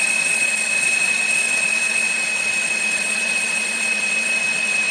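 Two shaft-coupled 775 brushed DC motors spinning at high speed, one driving the other as a generator, give a steady high-pitched whine over a hiss. The generator is loaded by a resistance wire, which it can heat red at these revs.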